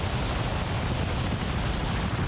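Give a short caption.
Open-cockpit gyroplane landing.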